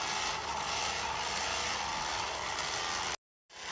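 Radio-controlled scale 4x4 truck running, a steady mechanical whirr from its drivetrain. The sound cuts out for a moment about three and a half seconds in, then resumes.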